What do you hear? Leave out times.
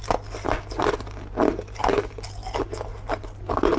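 Crushed ice being bitten and chewed close to the microphone.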